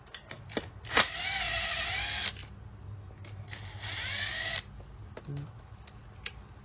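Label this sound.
power driver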